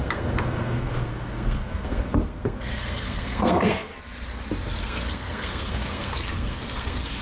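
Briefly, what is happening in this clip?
Spoon scraping and knocking against a carbon steel wok as cooked ground meat and peas are scooped out, with short metallic ringing.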